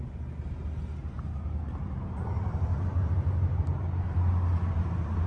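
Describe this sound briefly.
Suzuki Carry mini truck's small three-cylinder engine idling steadily.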